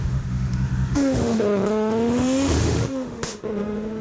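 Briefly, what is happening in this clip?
Nissan Skyline R33 GT-R with a single-turbo 3.2-litre straight-six of about 800 hp, approaching under power with its engine note rising.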